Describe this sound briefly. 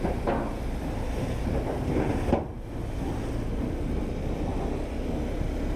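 KTM 390 Adventure's single-cylinder engine running steadily while the motorcycle rides along, with wind and road noise.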